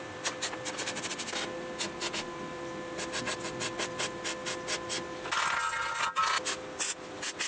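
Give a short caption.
Stick arc welder crackling in short, irregular bursts as welds are laid on a steel tube frame.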